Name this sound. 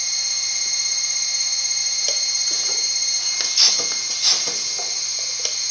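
boring machine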